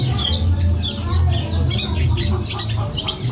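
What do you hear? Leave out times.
Long-tailed shrike (cendet) singing in full voice: a fast, varied run of high chirps and harsh chattering notes.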